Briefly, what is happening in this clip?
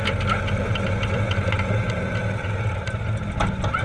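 Ural Gobi sidecar motorcycle's air-cooled 750 cc boxer twin running steadily at low road speed, a deep even drone.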